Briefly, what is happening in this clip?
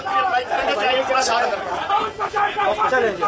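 Several men's voices talking over one another in a crowded room, loud and continuous.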